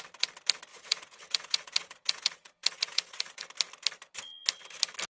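Manual typewriter keys clacking in quick succession, about three to four strokes a second with brief pauses, then a single ring of the carriage bell near the end. The sound cuts off suddenly just after the bell.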